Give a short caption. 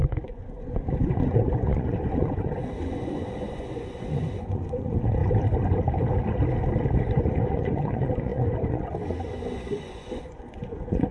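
Scuba diver breathing through a regulator underwater.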